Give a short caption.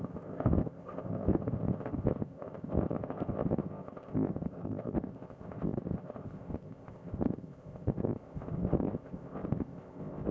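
Wind buffeting the microphone of a camera mounted on the back of a moving bicycle, with frequent irregular knocks and rattles as the ride's vibrations jolt the tripod mount.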